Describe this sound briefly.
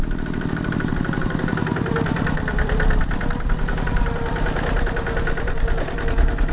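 Kubota single-cylinder diesel engine of a two-wheel walking tractor running hard as it hauls a trailer of rice sacks through wet mud.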